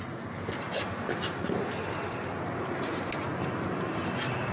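A few light knocks and rubbing sounds from a hand in a knit cotton work glove handling things close to the microphone, over a steady background hiss.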